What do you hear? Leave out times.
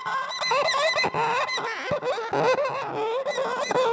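A bow drawn across a metal coil spring set on a glass tumbler, giving a stream of wavering, shifting pitched tones with many overtones.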